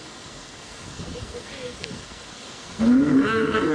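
A bull bellowing: one long, loud call starting about three seconds in. The cattle are bellowing at the smell of the offal and blood left where an animal was slaughtered.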